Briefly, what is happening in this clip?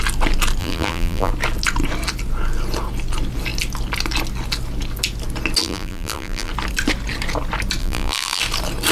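Close-up mouth sounds of a person chewing and crunching a rice and grilled-fish meal: many short crackly crunches and wet clicks.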